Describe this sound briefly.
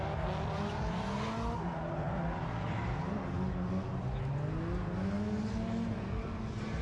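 Several car engines revving up and down one after another and over each other without pause, with tire squeal, as from cars being driven hard on a track.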